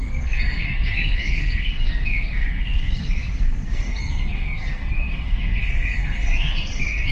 05:15 Berlin, Königsheide, Teich - pond ambience